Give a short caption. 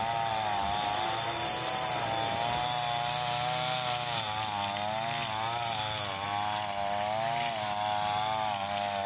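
Shindaiwa 2620 string trimmer's two-stroke engine throttled up and running hard.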